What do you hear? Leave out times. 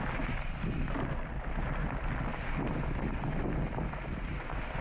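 Wind buffeting a helmet-mounted camera's microphone as a mountain bike rolls over a rough dirt track: a steady rumble with scattered knocks and rattles from the bumps.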